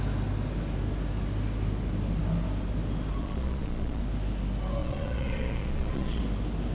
Soundscapes > Indoors
AMBRoom Residential building staircase room tone FK Local
Recording done in a residential building staircase done on a Sunday evening.
residential, staircase, stairway